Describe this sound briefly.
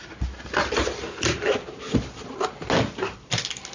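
Graphics card packaging being handled: a foam insert, cardboard box and plastic and paper rustling and scraping in irregular short bursts, with crinkling.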